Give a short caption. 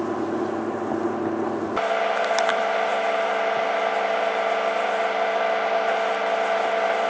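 Induction hob humming steadily under a saucepan, while a silicone spatula stirs thickening milk custard and lightly scrapes the pan, with a few small clicks.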